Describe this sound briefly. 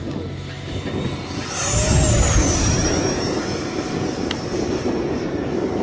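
Electric ducted fan of an E-flite Viper 90 mm RC jet, driven by an 8-cell FMS 1500 kV motor, at high throttle on a low, fast pass.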